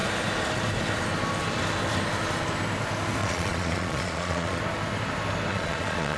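Claas Jaguar self-propelled forage harvester on tracks running under load while chopping maize: a steady, continuous machine drone with several steady whining tones over it. The engine of the tractor pulling the forage wagon alongside adds to it.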